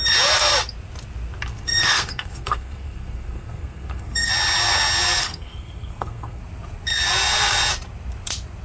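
Small electric precision screwdriver whirring in four short bursts, backing out tiny laptop keyboard screws. Two sharp clicks come near the end.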